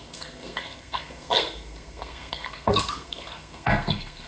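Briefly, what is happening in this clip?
Someone eating instant noodle soup from a pot: slurping and chewing, with scattered knocks of chopsticks and a wooden ladle against the pot.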